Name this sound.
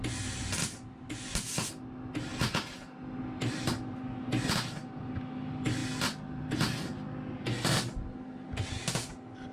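welder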